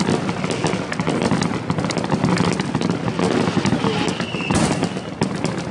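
Many fireworks going off at once: a dense, continuous crackle of bangs and pops, with sharp reports coming several times a second.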